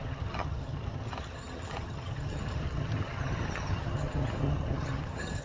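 Mountain bike rolling along a dirt singletrack: wind rumbles steadily on the camera's microphone over tyre noise on the dirt, with scattered clicks and rattles from the bike going over bumps.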